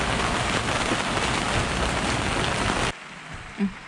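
Heavy rain and wind in a squall on a sailboat's open deck: a loud dense hiss with a low rumble of wind on the microphone. It cuts off abruptly about three seconds in, leaving a faint, steady rain hiss.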